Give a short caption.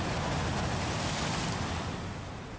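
Sea wash and wind noise on the microphone over open water.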